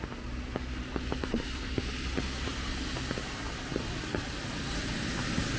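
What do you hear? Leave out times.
Outdoor ambience on a rainy walk.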